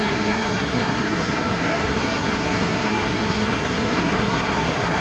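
Hyundai Robex 140W-9 wheeled excavator's diesel engine running steadily, driving a hydraulic earth auger that is boring into the ground.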